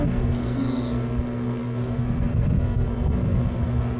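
Steady low background hum with an uneven low rumble that swells about two and a half to three seconds in. A brief faint voice sounds just after the start.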